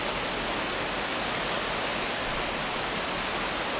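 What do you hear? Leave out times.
Steady rushing of a fast mountain river running bank full, an even wash of water noise.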